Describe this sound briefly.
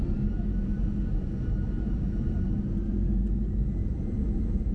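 Airbus A320's turbofan engines spooling up to take-off thrust, heard from inside the cabin over the wing.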